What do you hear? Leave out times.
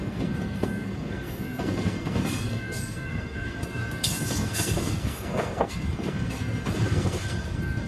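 A GE Dash 9 diesel locomotive sounds its air horn in a series of separate blasts.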